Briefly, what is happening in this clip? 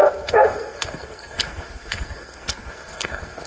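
A dog barking in short runs.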